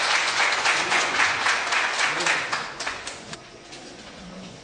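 Audience applauding, the clapping dying away about three seconds in, leaving low voices talking.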